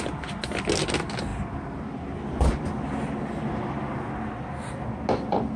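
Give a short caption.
Refrigerator door and containers being handled: several sharp knocks and clatters.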